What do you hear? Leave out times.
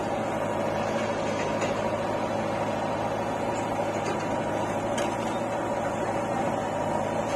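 Diesel engines of a JCB 3DX backhoe loader and a John Deere tractor running steadily side by side while the backhoe loads mud into the tractor's trolley.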